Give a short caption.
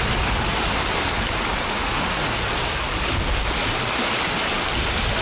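Steady wind and water lapping around a boat, with low gusts buffeting the microphone now and then and a couple of faint clicks.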